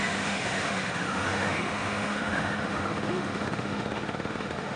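Small trial motorcycle engine running with rapid firing pulses under a steady hum, its revs rising and falling as the bike is ridden.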